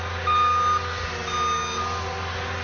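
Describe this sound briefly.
An ASV RT120F forestry track loader carrying a Diamond Mowers disc mulcher runs steadily.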